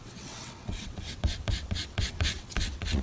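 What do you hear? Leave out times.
Pencil drawing on paper.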